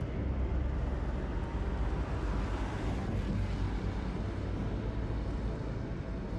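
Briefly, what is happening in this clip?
2M62K twin-section diesel locomotive's two-stroke 14D40 engines running with a deep, steady rumble.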